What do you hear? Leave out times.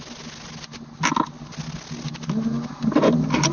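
Small wooden parts handled on a workbench.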